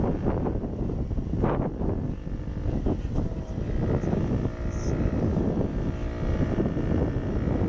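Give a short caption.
KTM Duke motorcycle riding along a road, heard from the rider's helmet.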